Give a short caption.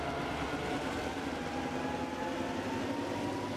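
CN diesel locomotives working at close range while shunting hopper cars, the engines running with a loud mechanical drone.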